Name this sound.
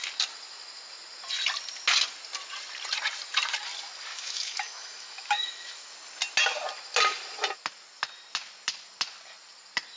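knocking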